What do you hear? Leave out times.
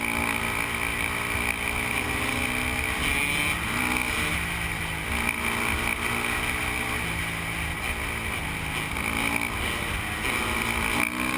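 Dirt bike engine under way, revving and shifting so that its pitch climbs and drops in repeated steps, with wind noise on the microphone.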